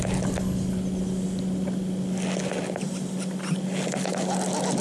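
A baitcasting reel being cranked to retrieve a lure, with light clicks and rattles over a steady low hum.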